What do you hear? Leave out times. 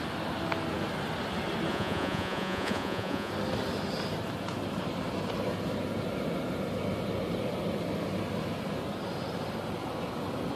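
Steady road and engine noise inside the cab of a 2008 Toyota Tundra pickup cruising at moderate speed.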